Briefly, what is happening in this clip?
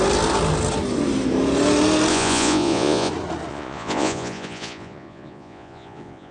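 Drift car engine revving hard, its pitch climbing and falling with throttle and gear changes, over the loud hiss of sliding tires.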